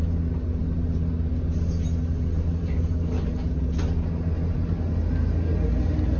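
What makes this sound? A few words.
bus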